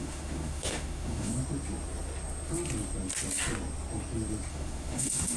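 A cat's claws raking a corrugated cardboard scratcher in short rasps, about three and a half seconds in and again near the end, with a single sharp click about a second in.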